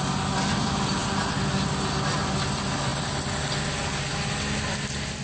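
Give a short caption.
Large John Deere tractor's diesel engine running steadily under load while it pulls a 26-foot Great Plains short disk through wet clay ground. It is a continuous low rumble with a faint steady whine, mixed with the noise of the vehicle filming alongside.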